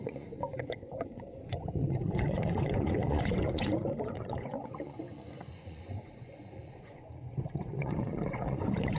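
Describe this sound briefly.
Scuba diver breathing through a regulator underwater.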